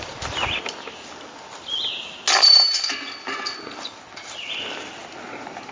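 A golf disc hits the metal chains of a disc golf basket about two and a half seconds in: a sudden metallic clatter that rings briefly and fades. Birds chirp faintly in short calls before and after it.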